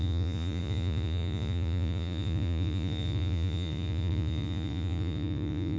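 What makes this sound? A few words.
car engine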